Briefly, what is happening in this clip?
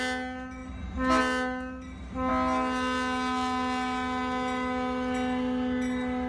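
Diesel freight locomotive's multi-tone air horn sounding the grade-crossing signal: two long blasts, a short one and a final long one.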